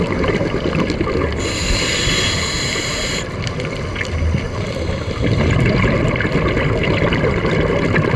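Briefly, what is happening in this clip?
Scuba diver breathing through a regulator, heard underwater.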